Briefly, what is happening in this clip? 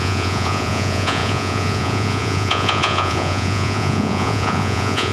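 Hitachi tracked hydraulic excavator's diesel engine running steadily.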